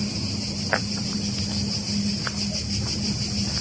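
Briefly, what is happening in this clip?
Cicadas chirring steadily in the trees, a high, continuous, finely pulsing buzz.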